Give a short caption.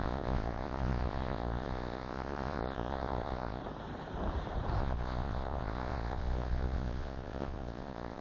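Onewheel electric board's tyre rolling over a desert gravel trail: a continuous crunching hiss from the gravel, with gusts of wind buffeting the microphone in low rumbles now and then.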